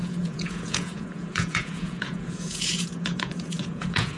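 Diamond painting drill pen picking up and setting small resin drills: scattered light clicks and taps, with a few sharper clicks.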